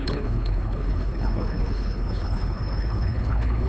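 Several buses and street traffic running close by, a steady low rumble, with a thin high steady whine joining about a second in.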